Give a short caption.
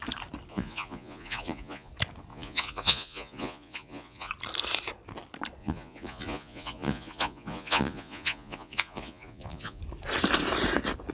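Close-miked chewing and crunching of rice, curry and papad, with many small crackles and clicks. Fingers mix and scoop rice on a steel plate, with a few louder rustling swells.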